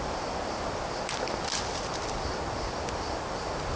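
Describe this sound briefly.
A knife cutting leaves and twigs off a green branch: a few sharp snicks.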